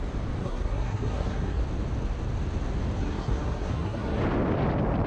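Wind rushing over a GoPro's microphone in paraglider flight, a steady low rumble that swells into a louder, rougher rush for about a second near the end.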